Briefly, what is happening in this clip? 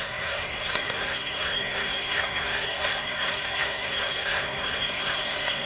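Homemade drum coffee roaster running.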